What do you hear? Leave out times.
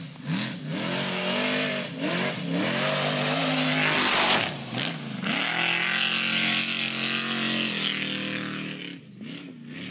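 Off-road desert race vehicles speeding past on a dirt track, their engines revving and easing off so the pitch rises and falls again and again, with several passes.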